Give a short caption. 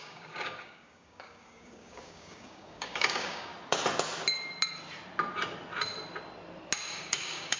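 Sharp steel-on-steel taps and clinks, some with a short metallic ring, as the shift rails are driven and slid out of a Borg-Warner T18 transmission's steel top cover. A few knocks, a pause.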